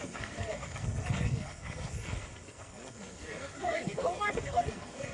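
Distant shouts and chatter of players across an outdoor sports field, clearest just after the start and again about four seconds in.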